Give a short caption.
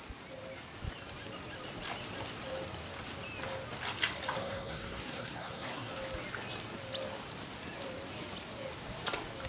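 Crickets chirping.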